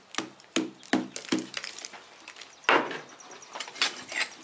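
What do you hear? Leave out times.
Hammer blows and knocks breaking apart a clay bloomery furnace stack, with clatter of broken clay and tongs.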